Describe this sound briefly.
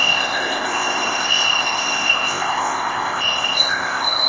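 Flexity Outlook streetcar's wheels squealing as it rounds a tight loop curve: two high steady squealing tones that come and go over the rumble of wheels on the rails.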